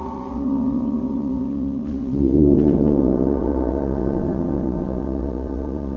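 Instrumental ensemble holding sustained, ringing notes with no singing; a new chord enters at the start, and a louder, deeper chord swells in about two and a half seconds in and rings on.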